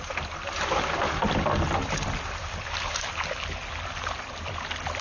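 Water splashing and sloshing around a wooden fishing boat as men haul in a net, with a cluster of splashes and knocks about a second in. Under it a steady low rumble.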